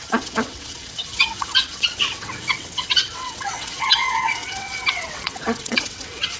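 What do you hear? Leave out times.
A mixed flock of guinea fowl, turkeys, chickens and ducks feeding on gravel: clucking and short calls, with many short sharp ticks throughout.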